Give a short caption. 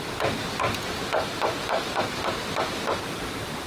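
Wooden mallet knocking on the back of a machete to split a green bamboo pole.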